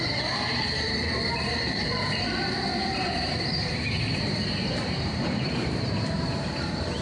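Crickets trilling steadily in one unbroken high band, over a low background murmur. A short high note sounds near the end.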